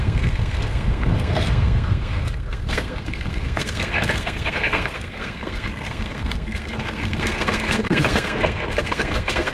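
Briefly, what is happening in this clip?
Mountain bike riding a dirt trail: tyres rolling and crunching over loose ground, the bike rattling, and wind buffeting the microphone.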